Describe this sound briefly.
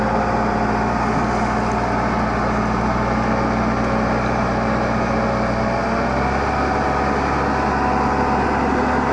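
Diesel engine of a Schwing Stetter SLM self-loading concrete mixer running steadily.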